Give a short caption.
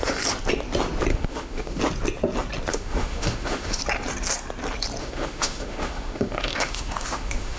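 Close-miked biting and chewing of crumb-coated deep-fried balls: a dense, unbroken run of crisp crunches as the fried crust breaks between the teeth.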